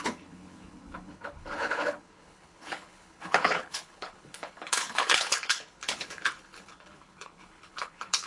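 Ink cartridge plastic packaging being opened and handled by hand: irregular crinkles, rustles and clicks in short bursts, the loudest about three and a half and five and a half seconds in.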